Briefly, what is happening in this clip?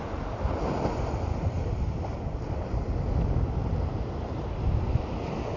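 Small waves breaking and washing up onto a sandy beach, the surf swelling and easing, with wind buffeting the microphone.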